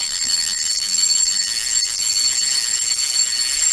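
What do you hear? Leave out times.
Channel intro sound: a loud, steady high-pitched sound of two held tones over a hiss.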